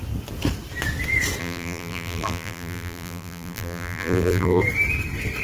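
Wood campfire crackling with a few sharp pops, while birds call in the surrounding woodland: two drawn-out high calls and a lower call about three and a half to four and a half seconds in.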